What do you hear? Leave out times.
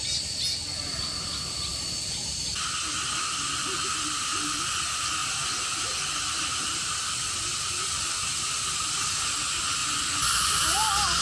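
Outdoor rural ambience: a steady high-pitched drone with faint bird calls.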